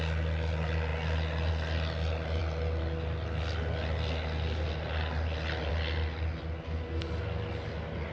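Light single-engine propeller airplane droning steadily as it flies past low, growing slightly fainter toward the end.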